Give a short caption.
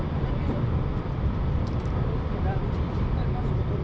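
Steady running rumble of an electric train heard from inside the carriage, wheels rolling on the rails at speed.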